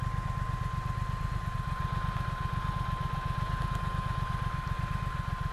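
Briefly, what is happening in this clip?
Triumph Speed Twin's parallel-twin engine running steadily, a fast low pulsing throughout.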